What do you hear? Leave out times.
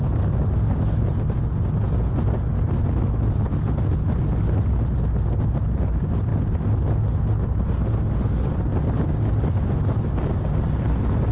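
Steady wind buffeting on a car-bonnet-mounted action camera's microphone while driving at road speed, a loud deep rumble mixed with road and engine noise.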